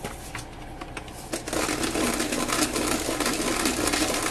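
Sesame seeds rattling in a plastic shaker as they are shaken out over a dish: a fast, dense rattle that starts a little under two seconds in and keeps going.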